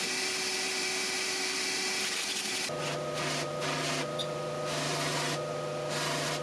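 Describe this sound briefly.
Shop power tools running in a series of abrupt cuts, each a steady machine sound.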